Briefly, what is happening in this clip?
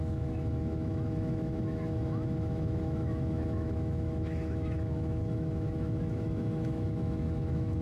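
Inside the cabin of a Boeing 737-800: the steady drone of its CFM56-7B jet engines, a low rumble with several steady hums on top, holding an even pitch and level throughout.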